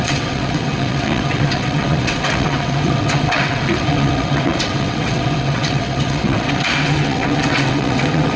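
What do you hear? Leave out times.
Miele PT 5136 tumble dryer running: a steady hum from the machine.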